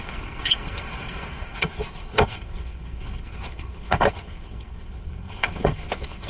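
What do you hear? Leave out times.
Scattered knocks and clicks of small wood pieces, a small metal screw clamp and a wooden jig being handled.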